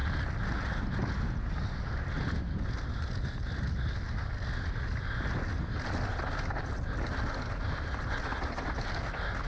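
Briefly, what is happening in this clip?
Mountain bike descending a dry dirt trail at speed: wind rushing over the camera microphone, with the tyres rolling over dirt and the bike clattering over bumps.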